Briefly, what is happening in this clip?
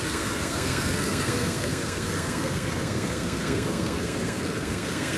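Sea surf washing onto a sandy beach: a steady, even rush of noise with no rise or fall.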